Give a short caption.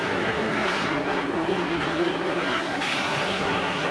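Several small-engined banger racing cars revving at once, their engine notes rising and falling over one another as they push and jostle.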